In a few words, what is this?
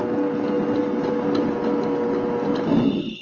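stand mixer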